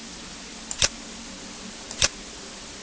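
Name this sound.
computer mouse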